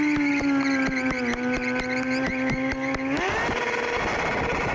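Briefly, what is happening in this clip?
Sport motorcycle engine during a stunt run: quick revs up and down.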